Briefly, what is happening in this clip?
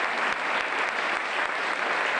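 Audience applauding: many people clapping at once, steady and sustained.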